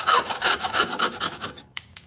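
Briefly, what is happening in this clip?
Handsaw cutting pine by hand: quick back-and-forth strokes in several bouts, with short pauses between them.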